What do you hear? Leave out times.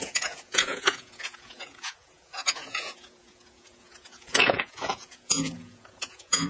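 Scrapes and metallic clinks of a steel bar being handled in a bench vise.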